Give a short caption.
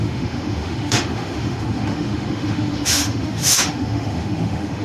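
Bakery machinery running with a steady low hum, broken by a few scattered sharp clacks and knocks.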